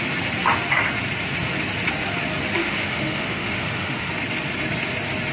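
Raw prawns sizzling in hot margarine and oil in a wok, a steady frying hiss, with one brief sharper sound about a second in.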